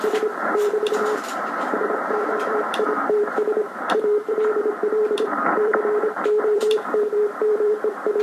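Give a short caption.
Morse code (CW) signal on the 40-metre band coming from the speaker of an Icom IC-735 HF transceiver. A single beat tone is keyed on and off in dots and dashes over receiver hiss, with scattered static crackles.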